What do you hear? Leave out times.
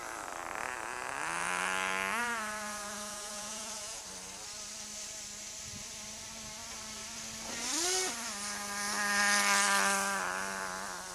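Nitro glow engine of a 1/10 scale Himoto RC truck running, its high-pitched buzz rising and falling again and again as the throttle is worked.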